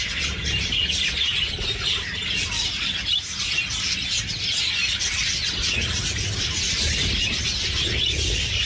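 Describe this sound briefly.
A flock of budgerigars chattering and warbling without a break: a dense, high twittering.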